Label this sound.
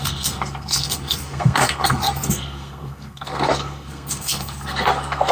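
repotting handling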